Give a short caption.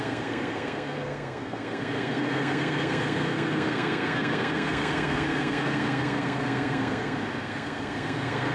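2005 Jeep Wrangler Rubicon's 4.0-litre straight-six engine running at low revs as it crawls down a rocky dirt trail.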